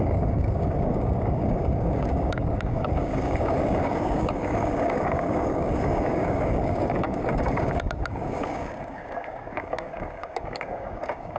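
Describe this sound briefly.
Mountain bike ridden fast along a dirt forest trail: a steady rush of wind on the microphone and tyre noise, with scattered sharp clicks and rattles from the bike over bumps.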